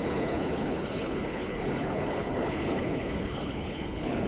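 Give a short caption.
New York City subway train pulling out of the station.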